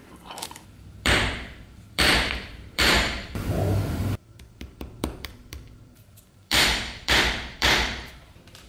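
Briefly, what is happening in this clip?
Round-nose pliers working small brass wire chain links: scattered sharp little metallic clicks and clinks, some in quick runs of three or four.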